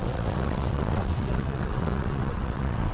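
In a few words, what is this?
motorcycle engine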